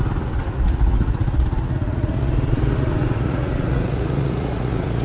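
Engine and road noise of a moving vehicle, a steady low rumble with a fast, even pulse.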